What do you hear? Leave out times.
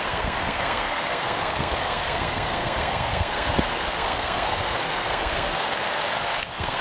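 Rocky hill stream rushing over stones.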